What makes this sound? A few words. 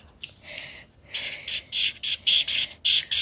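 marker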